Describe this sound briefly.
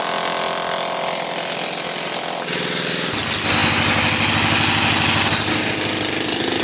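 DeWalt electric demolition hammer chiselling into a concrete floor, hammering continuously.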